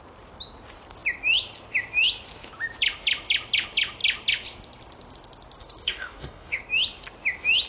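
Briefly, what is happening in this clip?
Nightingale singing.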